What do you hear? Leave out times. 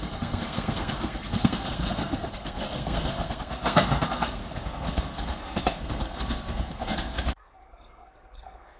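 JR West 227 series electric train running past and away, with the rumble and clatter of its wheels on the rails and a whine from its electric motors.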